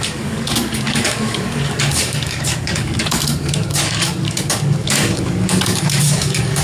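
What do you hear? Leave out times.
Typing on an HP computer keyboard: a stream of uneven key clicks.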